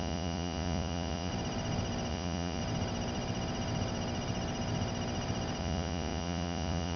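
Steady electrical hum and hiss with a faint buzzing pulse, unchanging throughout.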